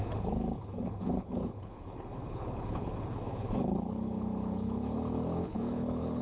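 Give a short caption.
Chinese ATV engine pulling away and being ridden.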